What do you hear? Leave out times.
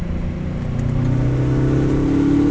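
Subaru Legacy GT's turbocharged flat-four under acceleration, heard from inside the cabin.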